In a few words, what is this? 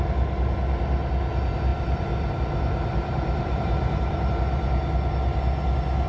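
locomotive engine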